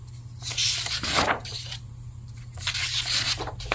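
Loose printed workbook pages being turned over by hand on a table: two paper rustles, with a light tap of paper near the end.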